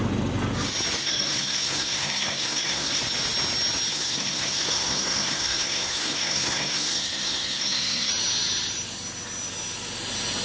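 Handheld angle grinder cutting into the steel knife sections of a rice harvester's cutter bar, a steady high-pitched whine with a hiss that comes in about half a second in. It gets quieter about eight and a half seconds in and keeps running.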